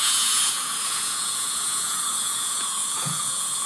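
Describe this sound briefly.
SweFlex saliva ejector drawing suction in a patient's mouth.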